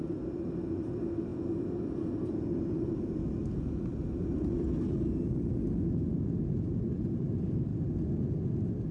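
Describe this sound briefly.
Jet airliner cabin noise from a seat over the wing: a steady low rumble as the plane lines up on the runway.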